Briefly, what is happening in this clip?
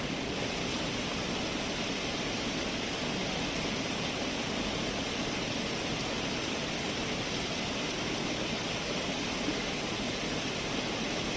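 Water from a garden fountain splashing and falling continuously: a steady, even rush with no change in strength.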